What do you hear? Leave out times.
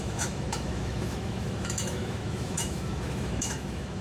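About a dozen sharp little metallic clicks and ticks at irregular intervals from hands working a thin wire against a three-phase electric motor's metal casing, over a steady low hum.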